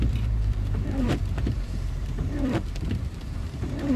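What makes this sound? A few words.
windscreen wiper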